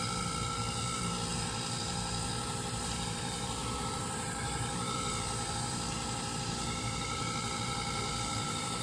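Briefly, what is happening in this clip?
Massey Ferguson 7715S tractor's six-cylinder diesel running steadily under load while towing an Abbey tanker that is spreading, with a steady high whine over the engine.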